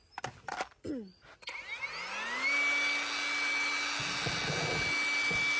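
Hukan cordless angle grinder switched on with a couple of clicks, spinning up with a rising whine and then running unloaded at a steady high pitch. The motor winds down just before the end.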